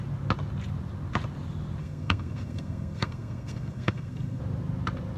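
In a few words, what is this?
basketball bounce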